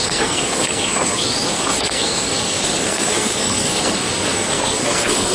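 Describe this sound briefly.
A small bird chirping.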